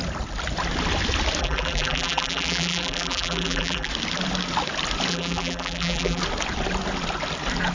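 Water lapping and splashing against the hull of a pedal kayak under way, with a low hum from the pedal drive pulsing a little more than once a second.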